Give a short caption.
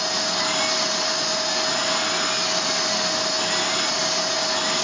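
Hoover Globe bagless upright vacuum cleaner, a 900-watt machine, running steadily with suction through its fully stretched hose: a loud rush of air under a high-pitched scream.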